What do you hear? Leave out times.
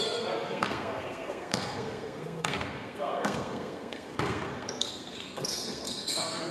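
A basketball bouncing on a hardwood gym floor during play, with repeated sharp bounces, high-pitched sneaker squeaks and players calling out. All of it echoes in a large, nearly empty gym.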